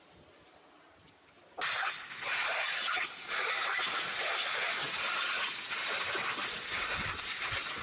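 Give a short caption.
Diced onion frying in hot fat in a metal pan over a wood fire.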